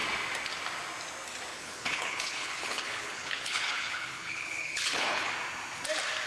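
Hockey game sounds in a rink: scattered clacks and knocks of sticks and puck against the boards, skate noise, and players shouting, which grows stronger near the end.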